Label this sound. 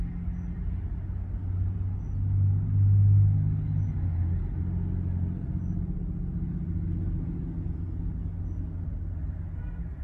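vehicle engine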